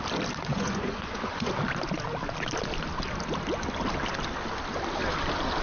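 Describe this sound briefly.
Seawater being scooped into a cooking pot at the water's edge: splashing and gurgling.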